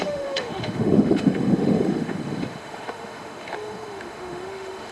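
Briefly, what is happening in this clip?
River water lapping and swishing around a drifting inflatable raft.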